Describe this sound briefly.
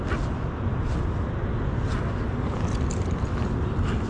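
A baitcasting fishing reel being cranked.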